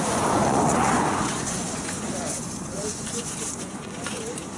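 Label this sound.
wind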